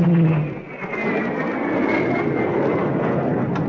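Airliner engines running loud, with a high whine that slowly falls in pitch. A short low tone sounds at the very start.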